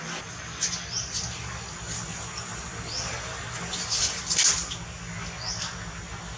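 Baby long-tailed macaque giving short, high-pitched squeaks every second or so, with one loud, sharp shriek a little past halfway: distress cries while an older monkey pins it to the floor.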